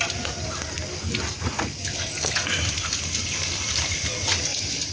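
Open fire crackling with irregular sharp pops under chicken pieces grilling on a wire mesh.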